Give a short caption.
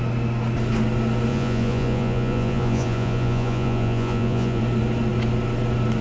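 Steady electrical hum of a running kitchen appliance, even in pitch and level, with a few faint light ticks.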